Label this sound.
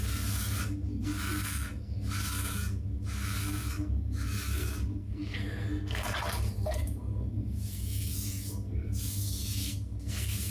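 razor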